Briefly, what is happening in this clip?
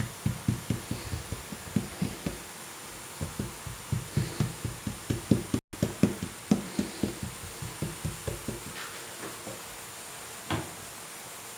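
Hands patting and pressing a ball of dough flat against a countertop, spreading it into a thin sheet.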